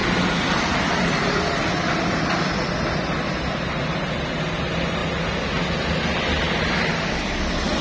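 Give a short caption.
Heavy diesel trucks passing close by on a road, with engine noise and tyre rumble amid other traffic.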